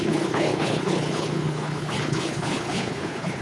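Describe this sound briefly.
A motor engine running steadily.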